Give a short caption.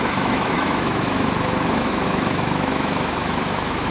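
Helicopter rotor and turbine noise, louder while it hovers in to land on the ship's flight deck.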